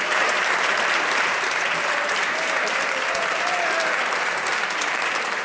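A chamber full of legislators applauding, with clapping and voices calling out over it.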